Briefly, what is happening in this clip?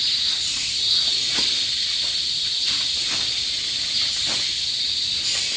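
Steady, high-pitched chorus of forest insects.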